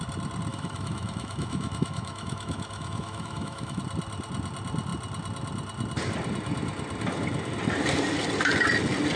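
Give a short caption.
A motor or engine running steadily, a low rumble under a constant hum.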